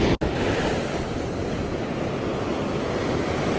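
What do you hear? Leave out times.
Ocean surf breaking and washing up a sandy beach, a steady rushing wash, with wind buffeting the microphone.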